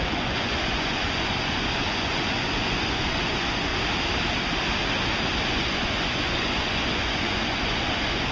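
Steady rush of whitewater pouring down a steep, rocky mountain creek's cascades, holding an even level throughout.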